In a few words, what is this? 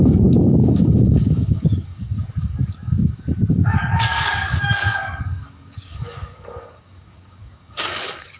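rooster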